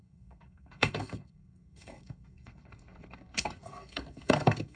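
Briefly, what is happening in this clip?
A few sharp knocks and clatters over a low steady hum.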